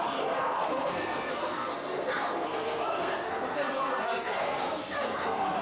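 Steady background chatter of many people talking at once in a busy restaurant dining room, with no single voice standing out.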